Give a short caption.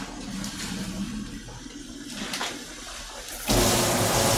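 Kitchen tap running into a sink.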